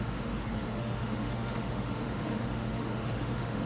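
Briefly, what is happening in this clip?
Steady mechanical drone with a constant hum and no breaks or changes.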